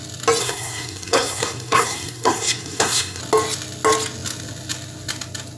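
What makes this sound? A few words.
spatula and bowl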